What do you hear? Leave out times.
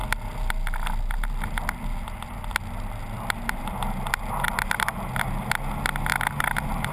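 Polaris RZR 800 side-by-side's engine running as it drives down a snowy track, with rattles and knocks from the bumps.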